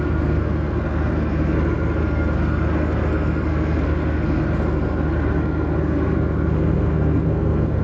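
Small passenger ferry's engine running steadily under way, a deep, even engine drone with no change in pitch or level.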